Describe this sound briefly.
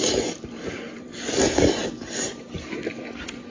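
A man slurping and chewing instant noodles, with small clicks of wooden chopsticks against a frying pan.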